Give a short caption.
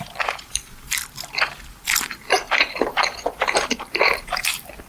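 A person chewing tteokbokki fish cake in spicy sauce close to the microphone: a steady, irregular run of wet, sticky mouth sounds and small clicks.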